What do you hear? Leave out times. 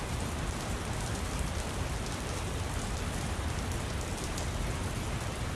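Steady rain falling, a dense patter of drops.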